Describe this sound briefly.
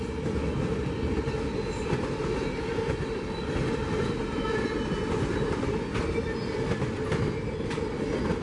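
Freight cars of a CSX train rolling past at speed: a steady rumble of steel wheels on rail with scattered clicks over the joints. Faint thin wheel squeals come and go.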